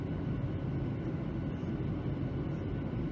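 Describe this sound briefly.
Boeing 737-900 cabin noise in flight, heard at a window seat over the wing: the steady rumble of airflow and the CFM56 engines, with faint steady tones above it.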